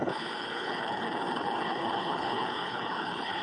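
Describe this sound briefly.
Piper PA-46-310P Malibu's turbocharged six-cylinder piston engine and propeller running steadily as the light aircraft rolls on the ground.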